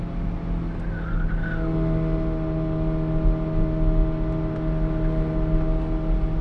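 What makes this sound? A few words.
car engine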